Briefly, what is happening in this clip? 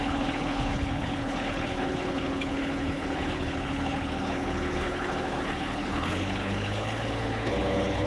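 John Deere 1025R's three-cylinder diesel engine idling steadily.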